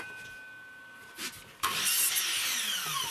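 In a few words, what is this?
mitre saw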